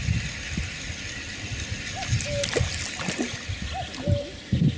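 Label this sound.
splash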